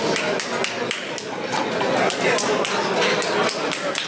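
Scattered hand claps from a few people, sharp and irregular, several a second.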